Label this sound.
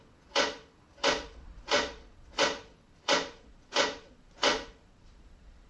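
violin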